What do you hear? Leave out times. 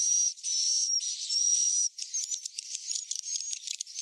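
Swiftlet lure call.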